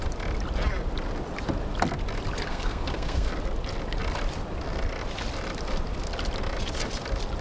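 Water sloshing and lapping against a small outrigger canoe, with a heavy, uneven low rumble of wind on the microphone and scattered light knocks.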